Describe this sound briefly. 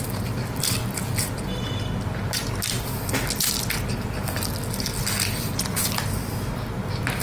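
Crispy fried chicken being pulled apart by hand and bitten into, giving scattered short sharp crackles. A low steady hum runs underneath.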